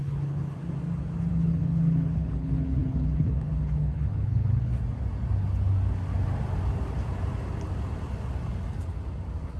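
A vehicle engine running with a steady low rumble. Its pitch steps a little lower about four seconds in, and the sound cuts out briefly just after the start.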